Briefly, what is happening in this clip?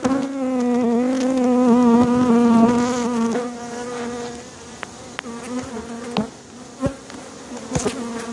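Honeybees buzzing in a mass around an opened hive.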